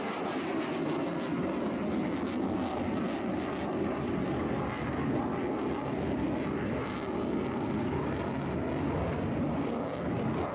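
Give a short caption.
Lockheed Martin F-22 Raptor's twin Pratt & Whitney F119 turbofan engines running loud and steady as the jet flies past overhead, with a crackle in the jet noise.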